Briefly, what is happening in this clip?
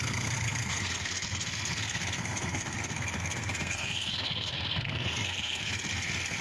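Engine of a farm transport vehicle running steadily.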